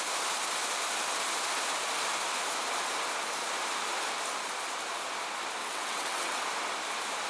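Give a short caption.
Rain falling steadily.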